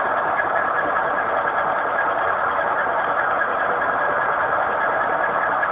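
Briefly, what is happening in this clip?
Electric pipe-cutting saw running steadily, a continuous motor whine that holds the same pitch throughout.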